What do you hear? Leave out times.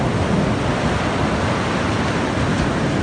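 Surf on a sandy beach: small waves breaking and washing up the shore in a steady rush that swells and eases a few times.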